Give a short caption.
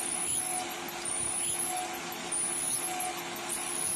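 Small CNC turret lathe drilling a spinning bar: steady machine and cutting noise under a steady spindle hum.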